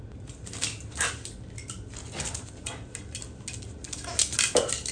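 A Shiba Inu's claws clicking and skittering on a tiled floor as it scrambles and runs, in quick irregular taps that grow busiest near the end, with a short squeak among them.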